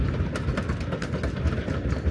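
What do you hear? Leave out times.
Durango and Silverton narrow-gauge steam train, hauled by K-28 class 2-8-2 locomotive 473, running by.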